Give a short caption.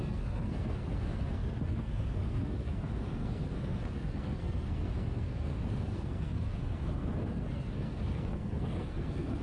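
Steady wind rushing over the microphone, with a low road rumble, from a vehicle driving along an open road.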